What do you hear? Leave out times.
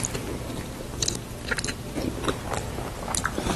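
A person eating jajangmyeon noodles with chopsticks: faint chewing and slurping mouth sounds, with short clicks scattered throughout.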